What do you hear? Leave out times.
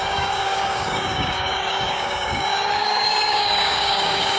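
Remote-controlled model snowblower truck running, its motor giving a steady whine that wavers slightly in pitch as the blower throws snow.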